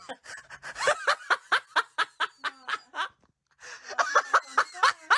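A person laughing in two runs of rapid, breathy giggles, the first starting about half a second in and the second after a short pause.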